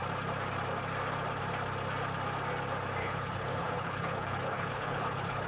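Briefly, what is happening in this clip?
Truck engine idling steadily at an even speed.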